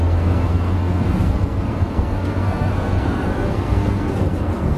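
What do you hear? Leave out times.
Cabin sound of a Renault Master van under way.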